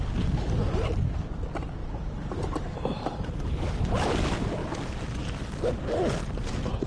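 Wind buffeting the microphone by the sea, a steady low rumble with scattered small clicks and knocks, and a louder rush of noise a little past halfway.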